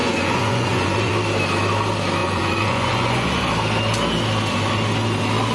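JCB backhoe loader's diesel engine running steadily, with a deeper low rumble coming in about halfway through.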